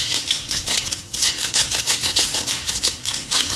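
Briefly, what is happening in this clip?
Food preparation on a plastic cutting board.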